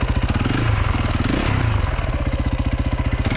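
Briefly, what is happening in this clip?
KTM EXC 450 single-cylinder four-stroke enduro engine running hard under load on a steep hill climb.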